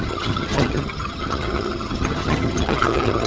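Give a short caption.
Mountain bike riding down a dirt trail: steady tyre and wind noise with irregular knocks and rattles from the bike passing over bumps.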